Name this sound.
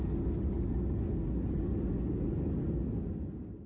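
airplane cabin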